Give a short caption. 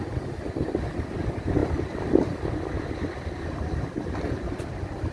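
Steady low rumble of a car driving along a street: engine and tyre noise with some wind on the microphone.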